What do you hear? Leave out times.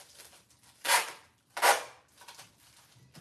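Clothes rustling as garments are handled and folded, a run of short irregular swishes.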